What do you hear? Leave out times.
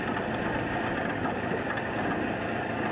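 An engine running steadily throughout.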